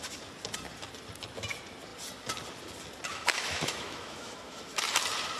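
A badminton doubles rally: rackets strike the shuttlecock in a fast, irregular run of sharp cracks, over the steady noise of the arena.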